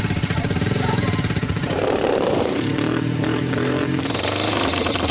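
A racing lawn mower's small engine running, a fast, even buzz of firing pulses whose pitch wavers around the middle.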